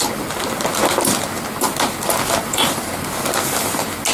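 Light, irregular clicks and paper rustles, about a dozen in all, from an old paper booklet being handled and lifted at a table.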